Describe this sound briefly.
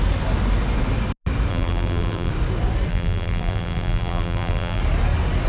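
A group of motorcycles running at a roadside, a low steady rumble throughout.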